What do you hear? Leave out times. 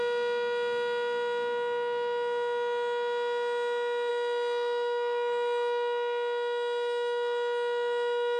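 Sentry 7V8-B outdoor warning siren sounding the steady alert signal: one continuous tone held at a constant pitch.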